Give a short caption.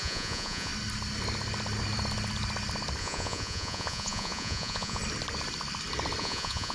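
A topwater fishing lure being reeled back across the pond, gurgling and splashing on the surface. A steady high chorus of insects runs behind it.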